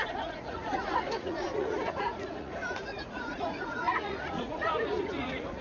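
Several people talking at once: overlapping chatter of voices with no single clear speaker.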